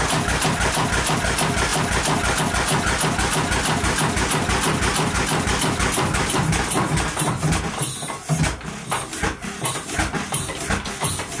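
Hundred-year-old Kromhout marine engine running with an even, rhythmic beat; about two thirds of the way through the beat slows, becomes uneven and the engine gets quieter.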